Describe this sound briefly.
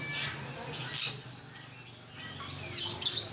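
Many caged birds chirping, with short high chirps and a few sliding whistled notes scattered throughout, over a steady low hum.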